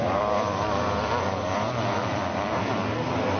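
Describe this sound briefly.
Motocross sidecar outfits racing, their engines revving up and down over and over as they accelerate, corner and jump, with no let-up.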